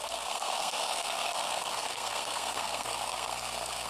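Audience applauding: a dense spatter of hand claps that swells over the first second and then holds steady.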